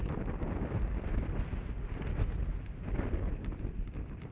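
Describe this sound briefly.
Wind buffeting a helmet-mounted camera's microphone as the skier moves downhill, a steady low rumble, with the hiss of skis sliding over groomed snow.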